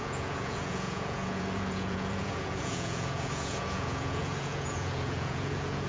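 Steady low engine hum in the background, growing slightly louder, with a couple of brief rustles about two and a half seconds in as hands slide over the wooden stick.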